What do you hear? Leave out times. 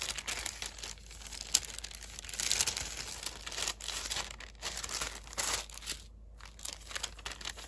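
Paper bags and paper inserts rustling and crinkling as hands open, fold and flip through them, with small crackles and taps and a few brief pauses.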